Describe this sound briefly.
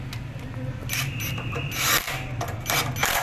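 Workshop tools and metal parts clicking and clattering during engine repair.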